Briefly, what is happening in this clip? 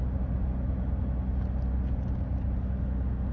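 Steady low road and engine rumble heard inside a moving car's cabin.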